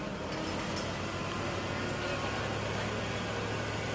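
Turbocharged diesel engine of a New Holland light limited pulling tractor running steadily at one low speed, without revving.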